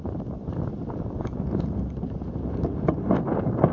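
Wind buffeting the camera's microphone, a rough rumbling noise with scattered small clicks and knocks, growing louder near the end.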